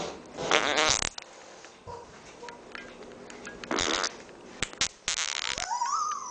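A child's voice making loud, strained cries in short bursts, the first about half a second in, ending in a high rising whine near the end: the mock cry of a constipated person straining.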